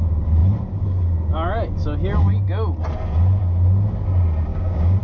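A 1975 Corvette's V8 engine running cold, heard from inside the cabin. Its low rumble swells and drops every second or so as the throttle is pumped to keep it from stalling on old, stale gasoline.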